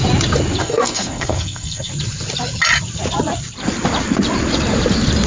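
Tin paint cans being handled on a concrete floor: a few light clicks and knocks over a quiet background, with one louder short sound about three seconds in.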